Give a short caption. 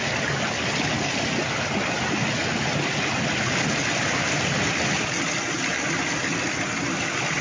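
Mountain river rushing over boulders in small cascades and waterfalls: a steady, dense rush of water.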